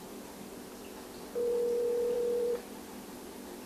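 Ringback tone from the Avaya Communicator softphone as an outgoing call rings an unanswered extension: one steady tone about a second long, starting about one and a half seconds in.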